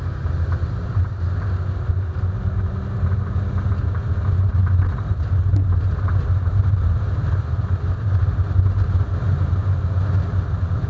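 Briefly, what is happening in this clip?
Hyundai Coupé's 1.6-litre 16-valve four-cylinder engine running steadily at easy parade pace, a constant low drone with no hard revving.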